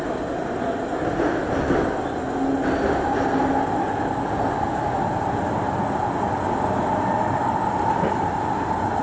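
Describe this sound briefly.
Singapore MRT train heard from inside the carriage as it runs between stations.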